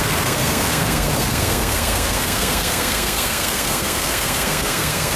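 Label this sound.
ambient noise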